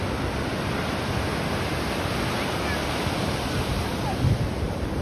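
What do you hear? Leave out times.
Ocean surf breaking and washing up the shore in a steady rush, with wind buffeting the microphone in low gusts.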